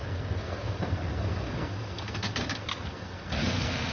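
Street traffic with a vehicle engine running close by, a steady low rumble. A few sharp clicks come about two and a half seconds in, and a louder rush of hiss rises near the end.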